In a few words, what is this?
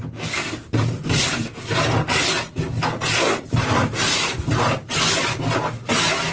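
hand plane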